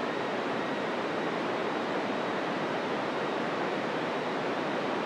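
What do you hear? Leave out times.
Steady FM radio static on 145.800 MHz, an even hiss with a faint high steady whistle in it. It is the open receiver hearing only noise.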